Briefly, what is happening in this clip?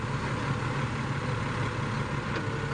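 International 4300 truck's diesel engine running steadily while powering the hydraulics that work the outrigger leg and knuckleboom.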